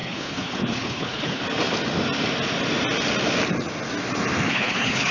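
Hi-rail weed-spraying truck running and rolling past on the rails, with wind buffeting the microphone. A higher hiss grows louder near the end.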